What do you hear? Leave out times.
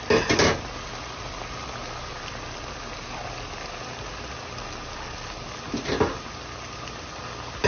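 Churros frying in deep hot oil, a steady sizzle throughout.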